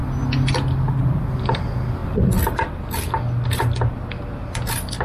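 Socket ratchet wrench clicking in short, irregular bursts as it tightens the bolts holding a Yamaha outboard's lower unit to the engine housing.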